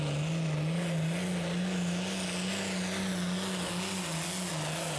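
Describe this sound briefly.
Turbocharged diesel engine of an International Harvester hot farm pulling tractor running flat out under load while pulling the weight-transfer sled.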